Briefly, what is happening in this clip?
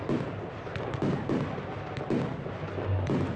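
Aerial fireworks bursting.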